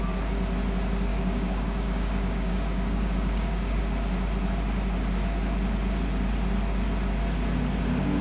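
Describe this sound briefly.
Naturally aspirated big-block V8 drag-racing engine of about 2,000 horsepower running steadily at low speed on an engine dynamometer, heard from the dyno control room.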